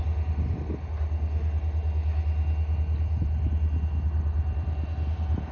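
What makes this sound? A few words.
diesel locomotive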